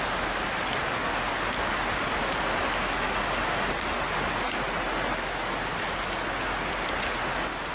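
A steady, even hiss, with a few faint light ticks scattered through it.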